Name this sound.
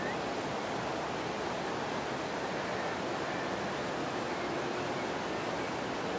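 outdoor ambience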